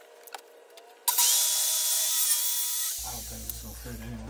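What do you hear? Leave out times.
A power saw cutting MDF sheet in four runs.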